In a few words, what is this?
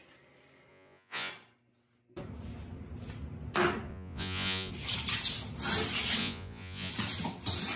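hand plane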